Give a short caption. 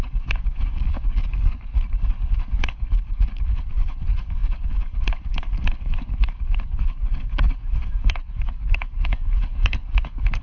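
A Boston Terrier runs on sand with a camera strapped to its back. The dog's gait jolts the camera, making rapid, irregular knocks over a steady low rumble of wind on the microphone.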